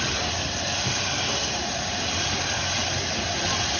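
Garlic cloves frying gently in oil in a small saucepan: a faint, steady sizzle.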